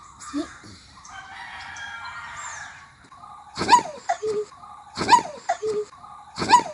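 A chicken calling loudly and repeatedly from about three seconds in: a harsh call roughly every second and a half, each followed by a short lower note.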